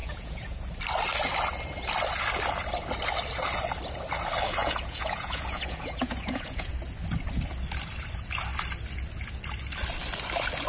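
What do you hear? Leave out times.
Water splashing and sloshing in irregular bursts as hands grope and stir through the mud of shallow, muddy water while fishing by hand.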